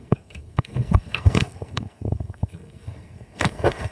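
A series of sharp clicks and knocks from the glass front doors of a terrarium being opened, with two louder knocks, one about a second in and one near the end.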